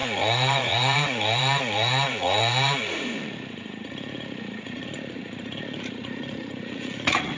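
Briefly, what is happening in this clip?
Chainsaw engine cutting sưa (Tonkin rosewood) limbs.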